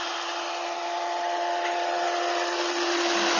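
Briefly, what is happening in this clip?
Electric scale model NH-90 helicopter in flight: a high whine from its electric motor and gearing over rotor noise.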